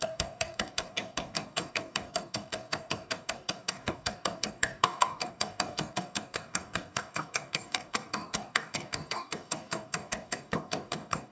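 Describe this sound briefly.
Wire whisk beating eggs in a glass bowl.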